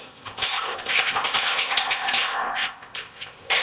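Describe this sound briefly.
Stainless steel Blichmann BoilCoil heating element being shoved into place inside a stainless brew kettle, its terminal prongs pushed out through holes in the kettle wall: metal clicking and scraping against the pot.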